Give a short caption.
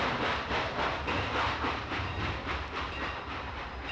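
Steam-hauled freight train of a Norfolk & Western Y6 compound locomotive passing.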